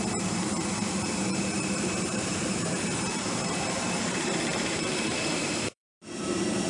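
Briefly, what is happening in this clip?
Jet airliner turbines running on the airport apron.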